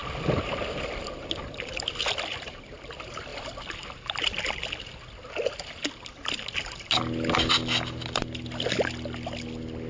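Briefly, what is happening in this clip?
Kayak paddle strokes through calm water.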